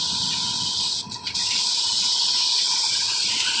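Compressed-air paint spray gun with a gravity-feed cup hissing steadily as it sprays the gloss coat onto a van's side panel. It cuts out for a moment a little after a second in as the trigger is let off, then resumes.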